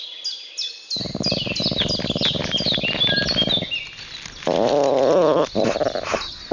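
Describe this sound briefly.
Woodland soundscape of birds chirping and trilling over a low steady rumble that cuts in and out abruptly.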